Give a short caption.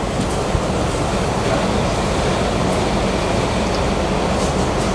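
Steady rushing noise of the shop's air conditioning or extractor fan.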